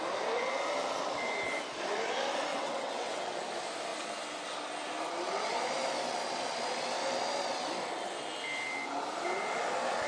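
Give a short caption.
Radio-controlled Liebherr 576 wheel loader model driving back and forth, its motor sound rising in pitch again and again as it pulls away. Three short runs of reversing beeps, three to five beeps each, sound as it backs up.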